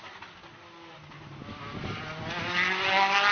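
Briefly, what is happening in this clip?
Rally cars at full throttle on a tarmac stage, engines revving up and dropping back repeatedly as they brake and accelerate through the bends. The sound breaks off and restarts abruptly several times as one car's run gives way to the next.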